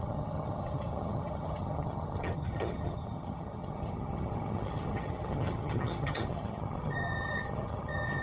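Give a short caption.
CAF Urbos 3 tram running slowly, heard from the driver's cab: a steady electric hum and rumble.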